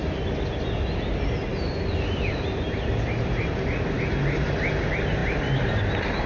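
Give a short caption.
Steady low rumble of vehicles with birds calling over it.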